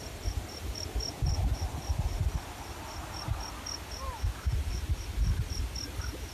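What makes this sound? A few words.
insect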